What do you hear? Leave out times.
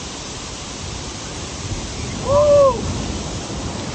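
Ocean surf breaking and washing over a rocky shoreline, a steady rushing noise.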